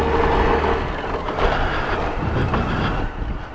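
Honda GoldWing GL1500 motorcycle's flat-six engine running at low speed as the bike rolls up to a fuel pump, a steady low rumble.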